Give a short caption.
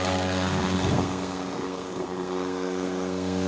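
REMO-H unmanned crop-spraying helicopter's engine and rotor running steadily, a loud buzzing drone that swells and bends in pitch as it passes.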